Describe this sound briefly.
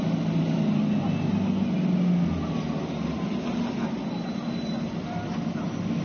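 Inside a moving city bus: the engine and drivetrain drone, the pitch rising and falling several times as the bus speeds up and slows, with passengers' voices faintly behind it.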